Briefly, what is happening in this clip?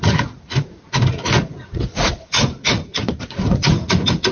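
Irregular metallic clicks and clinks of steel rebar and tie wire being handled and twisted with pliers, while stirrups are tied onto a reinforcing cage.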